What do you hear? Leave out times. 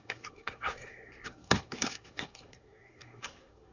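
A hand potato masher crushing milk-soaked Oreo cookies in a bowl.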